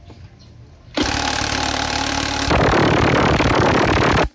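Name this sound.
impact wrench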